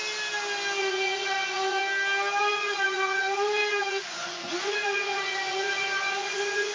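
Handheld electric router with a bearing-guided roundover bit running and cutting a rounded edge along a wooden tabletop, a steady high whine. About four seconds in its pitch sags briefly and climbs back up.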